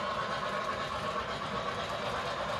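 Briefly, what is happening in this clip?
O gauge model trains running on metal track: a steady rolling rumble of wheels on the rails.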